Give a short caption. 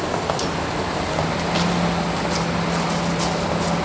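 Flatbed tow truck's engine running steadily.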